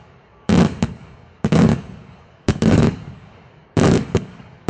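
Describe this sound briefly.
Daytime fireworks.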